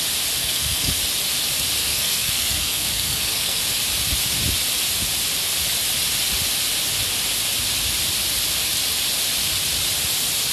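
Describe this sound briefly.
Very heavy tropical downpour: a dense, steady hiss of rain.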